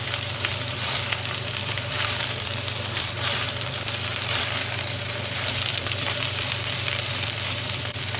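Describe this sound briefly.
Shredded cabbage sizzling steadily in hot oil in a metal wok over high heat as it is stir-fried, with occasional light clicks of the chopsticks and spatula against the pan.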